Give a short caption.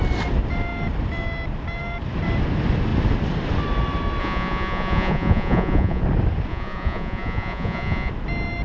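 Paragliding variometer beeping, its pitch sliding up and down as the glider climbs and sinks, with a higher pitch signalling lift. Heavy wind rush on the microphone runs under it.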